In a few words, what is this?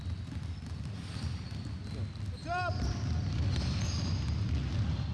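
basketball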